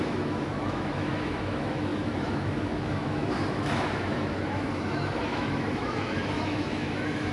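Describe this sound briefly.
Indoor ambience of a busy supermarket food court: a steady machinery hum under a constant background murmur of people.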